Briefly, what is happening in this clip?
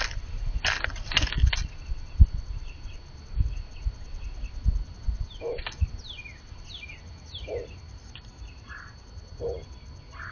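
Mourning dove pecking at seeds in a cardboard box feeder.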